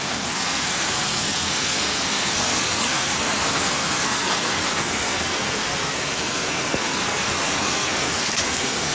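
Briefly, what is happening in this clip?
Small waterfall rushing over rocks into a stream.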